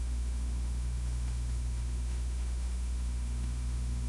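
Steady electrical hum with background hiss from an old film soundtrack. It holds at an even level with no clicks or knocks.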